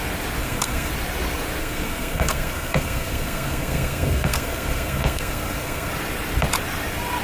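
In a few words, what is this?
computer mouse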